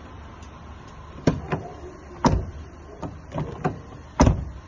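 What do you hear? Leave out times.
A string of irregular sharp knocks and clicks.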